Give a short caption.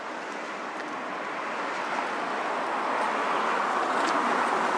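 City street traffic: vehicles passing.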